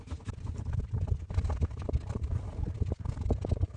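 A towel rag wet with isopropyl alcohol scrubbed rapidly back and forth over a fingertip by a gloved hand: continuous irregular rubbing and scuffing, working an ink stain off the skin.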